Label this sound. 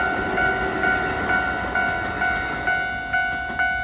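level crossing bell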